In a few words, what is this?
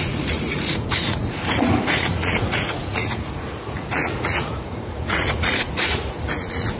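spray can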